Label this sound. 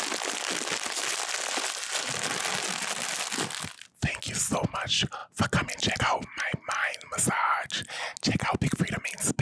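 snack bag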